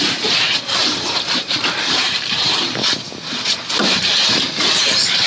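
Wet cow-dung plaster being smeared across a floor by hand: soft, irregular swishing and patting, with one sharp knock about three and a half seconds in.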